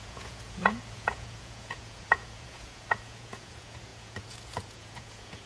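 Wooden pestle pounding a dry masala of roasted rice, coriander, cumin, pepper and dried red chillies in a stone mortar: short dull knocks, roughly one to two a second, at an uneven pace.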